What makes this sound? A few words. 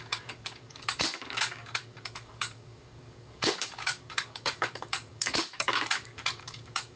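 airsoft pistol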